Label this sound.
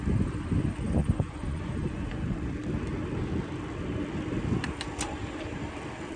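wind noise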